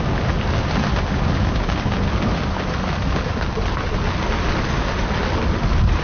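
Steady wind and water noise aboard a sailboat heeled under sail in rain: wind rumbling over the microphone, water rushing along the hull and rain on the sprayhood. A louder gust comes about five and a half seconds in.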